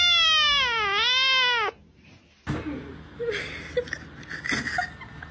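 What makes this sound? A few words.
kitten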